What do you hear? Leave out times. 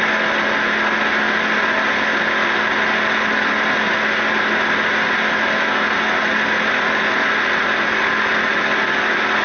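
CNC roll turning lathe taking a cut on a metal roll: a steady machine hum with an even hiss of cutting, unchanging throughout.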